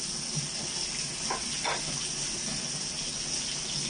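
Samgyupsal (pork belly) and other food sizzling on a tabletop grill pan, a steady hiss.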